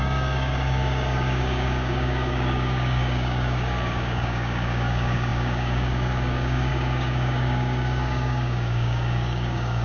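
Kubota MU4501 tractor's four-cylinder diesel engine running steadily under load, pulling a two-bottom mouldboard plough through the soil.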